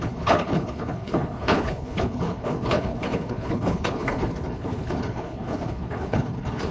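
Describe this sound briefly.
Front-loading washing machine in its rinse cycle: the drum turning with a continuous low rumble, water sloshing and wet clothes tumbling, with frequent irregular splashes and knocks.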